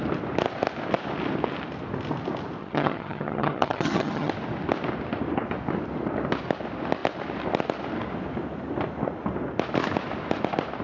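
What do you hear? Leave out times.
Many fireworks going off at once.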